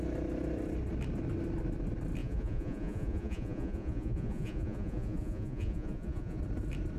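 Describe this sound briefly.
Honda CRF250L single-cylinder engine running at a steady cruise, with heavy wind rumble on the microphone.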